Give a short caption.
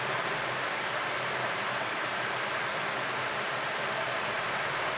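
Hot air rework gun blowing onto a mobile phone circuit board, a steady rushing hiss of air from its blower with a faint high whine.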